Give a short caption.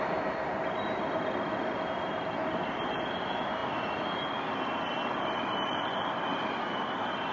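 Freight wagons of a Class 66-hauled train rolling past on the rails: a steady rumble and rattle that slowly fades as the train goes by. Faint high-pitched squeals come and go.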